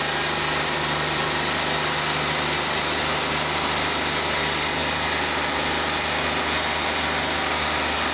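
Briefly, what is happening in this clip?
Wood-Mizer LT40 Wide band sawmill running steadily as its head saws a slab off a Southern Yellow Pine log.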